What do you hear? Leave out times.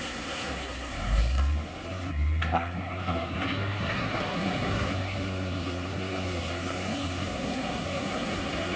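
Heavy diesel engines of dump trucks and a wheel loader at work: a continuous low engine drone that revs up and falls back again and again, with a couple of sharp knocks.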